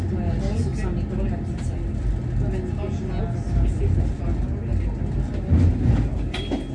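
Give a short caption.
Steady low rumble of the Stoos funicular car running along its rail track, with people's voices in the background.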